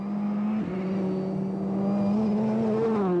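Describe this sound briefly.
1999 Ford Focus WRC rally car's turbocharged four-cylinder engine at high revs, growing louder as it approaches, its pitch rising and dipping with gear changes and lifts, with a faint high whine climbing alongside.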